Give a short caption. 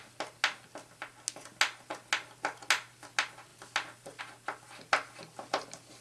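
Small DC gear motor running with a steady low hum, driven through a magnetic contactor.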